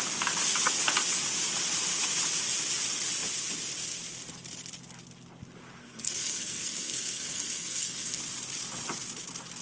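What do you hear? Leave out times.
About a quarter yard of 3/4-inch clear crushed stone pouring off the back of a pickup bed as a Loadhandler drag sheet carries it out: a steady rattling hiss of stones falling onto a pile.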